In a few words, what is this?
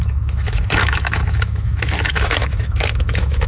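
plastic packaging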